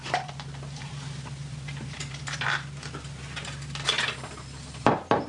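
Light clicks and clinks of a plastic syringe and needle being handled against the copper tubing of a small homemade evaporator, over a steady low hum. Two sharper clacks come about four and a half seconds in.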